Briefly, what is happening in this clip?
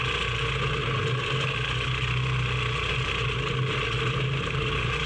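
Single-cylinder engine of a caged racing kart running hard at a nearly steady pitch, heard onboard close to its intake air filter, with the engines of other karts alongside.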